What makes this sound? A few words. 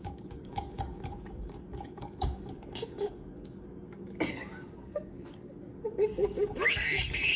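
straw, child laughter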